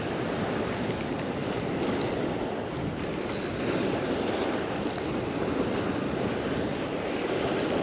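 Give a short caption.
Ocean surf breaking and washing over jetty rocks, a steady rush of water, with wind buffeting the microphone.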